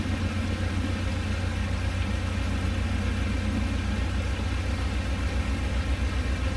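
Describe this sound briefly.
Narrowboat engine running slowly with an even beat, growing steadily louder as the boat draws closer.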